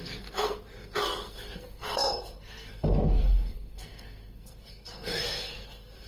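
Hard, rhythmic breathing through the last thrusters with a pair of 16 kg kettlebells, with a sharp clink a little before the loudest event: a heavy thud about three seconds in as the kettlebells are set down on the rubber gym floor. Quieter panting follows.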